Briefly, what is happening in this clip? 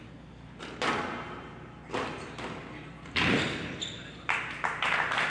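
Squash rally: the ball knocking off rackets, the front wall and the glass walls in sharp hits at uneven intervals.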